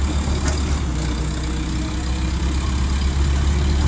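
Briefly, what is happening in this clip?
Diesel engines of ACE hydraulic mobile cranes running steadily under load while hoisting an overturned truck.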